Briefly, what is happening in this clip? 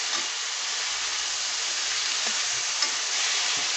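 Soaked, drained basmati rice and vegetables sizzling loudly in hot oil in a karahi as the rice is fried before the water goes in.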